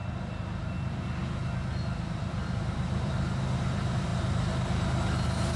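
Two diesel-electric freight locomotives approaching, their engines' low rumble growing steadily louder, with wheel-on-rail noise building near the end.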